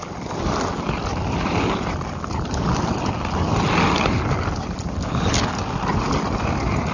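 Footsteps of a person and a Cane Corso walking on pavement on a leash, with rumbling handling and wind noise on the hand-held microphone and a sharp click about five and a half seconds in.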